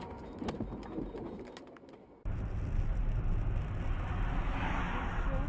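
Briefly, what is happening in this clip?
Motor-vehicle road noise: a quieter stretch with a few clicks.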